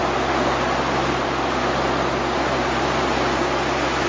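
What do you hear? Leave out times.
Motorboat under way: a steady engine drone under an even rush of water and wind, unchanging throughout.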